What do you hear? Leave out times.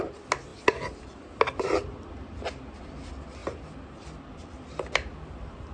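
A 5 cm flat paintbrush laying a first coat of white acrylic paint onto the bare wood inside a box.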